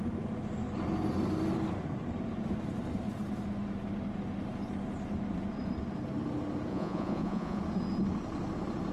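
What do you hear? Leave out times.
Caterpillar C13 ACERT diesel engine of a 2009 NABI 416.15 transit bus running steadily under way.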